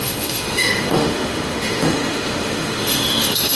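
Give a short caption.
A heavy curved knife chopping through a kingfish into a wooden log chopping block, cutting it into steaks.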